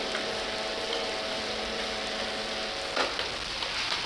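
The faint tail of a recorded piano quartet: a low held string note dies away over about three seconds, then a single sharp click.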